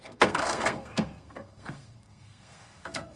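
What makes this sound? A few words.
skid plate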